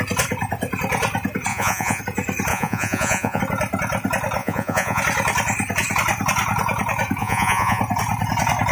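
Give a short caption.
Single-cylinder diesel engine of a công nông farm truck running steadily under way, with an even, fast chugging beat.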